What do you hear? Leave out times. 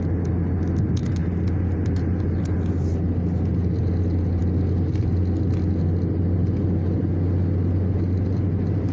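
Car cabin road noise at highway speed: a steady low drone of engine and tyres, with a few brief knocks from the road surface.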